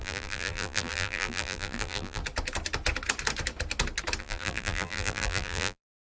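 Fast, continuous clatter of keyboard typing, many keystrokes a second, cutting off suddenly near the end.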